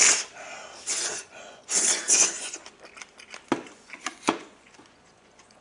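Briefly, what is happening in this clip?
Close-miked eating: jjajangmyeon noodles slurped and chewed.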